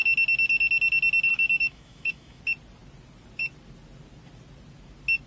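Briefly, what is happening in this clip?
BSIDE A5X multimeter's non-contact voltage (NCV) beeper in low-sensitivity mode, sensing the electric field of a live charger cable.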